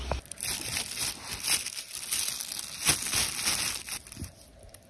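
A thin plastic bag crinkling in irregular bursts as a hand rummages through pieces of dried watermelon peel inside it, dying away near the end.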